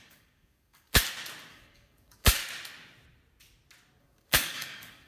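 Three shots from an ASG STI Duty One gas blowback airsoft pistol, each a sharp crack followed by a short echo, the second about a second after the first and the third about two seconds later, with fainter clicks near the end.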